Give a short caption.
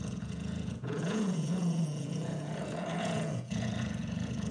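Recorded wild animal noises played from a CD.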